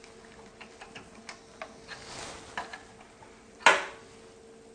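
Small ticks and clicks of a tool and hands working on the metal housing of a shock-bleeding vacuum machine, then a sharp knock with a short ring about four seconds in and a second, smaller knock near the end, over a faint steady hum.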